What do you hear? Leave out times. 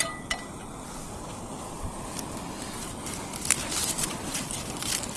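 Aluminium foil crinkling and rustling as fried mushrooms are tipped into it and it is folded over by hand.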